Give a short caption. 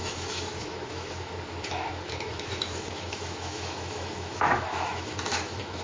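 Chopsticks clicking and scraping against a glass bowl of noodles.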